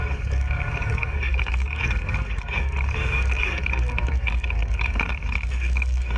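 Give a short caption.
ATV engine running steadily under load as the quad rides over rough ground, with a deep rumble and scattered knocks and rattles from the bumps.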